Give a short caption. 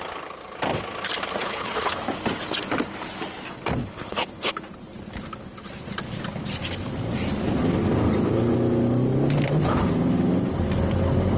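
A string of clicks and knocks inside a car as its occupants settle in.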